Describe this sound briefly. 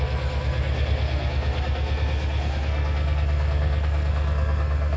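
Ford 7.3 PowerStroke turbo-diesel V8, fitted with DIY 205/80 hybrid injectors, idling steadily after a cold start at −13 °C on the block heater.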